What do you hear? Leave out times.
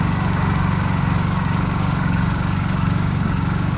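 Honda portable inverter generator running steadily with an even engine hum.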